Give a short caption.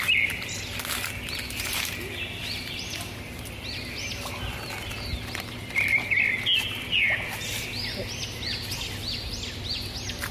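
Small birds chirping, many short high notes that rise and fall, repeating in quick runs, with a few faint sharp snaps like twigs breaking in the brush.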